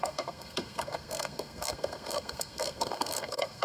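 Socket ratchet clicking in short, irregular strokes as a 5/16 socket on a long extension turns the screw of a stainless steel hose clamp loose, with a quick run of louder clicks near the end.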